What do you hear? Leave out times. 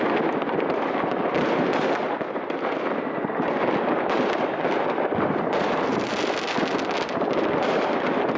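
Many fireworks and firecrackers going off at once, a dense, unbroken crackle of overlapping bangs and pops.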